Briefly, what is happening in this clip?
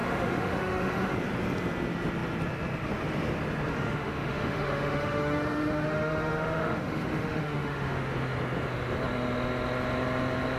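Motorcycle engine under way.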